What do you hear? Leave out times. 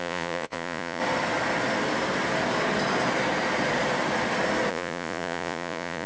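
Stationary steam engines running: a steady, dense mechanical noise with hiss and faint hum, without a clear beat. It is broken by a few very brief dropouts.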